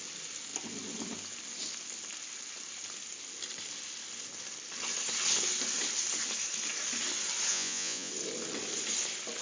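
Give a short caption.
Hot, thick paneer gravy sizzling in a kadai.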